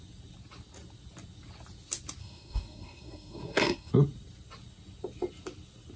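Trading cards being handled: faint scattered clicks and taps as cards are shuffled and set down on the table, with one sharper click about three and a half seconds in.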